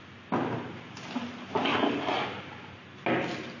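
Handling of a cardboard product box on a wooden tabletop: a sharp knock about half a second in and another near the end, with rustling and scraping between as the dome camera and its cable are taken out.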